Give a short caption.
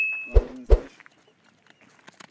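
Two dogs eating from a dish on the ground, with faint, scattered crunching and chewing clicks.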